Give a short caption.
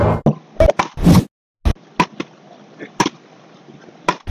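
Beach-racket paddles hitting a small rubber ball in a fast rally.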